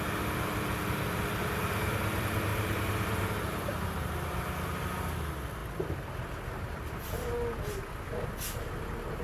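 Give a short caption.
Heavy diesel engine of earthmoving machinery running hard.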